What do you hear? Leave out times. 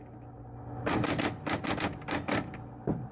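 Smith-Corona Coronet Super 12 electric typewriter with its motor humming steadily while keys are struck with no paper in, in irregular clusters of sharp clacks.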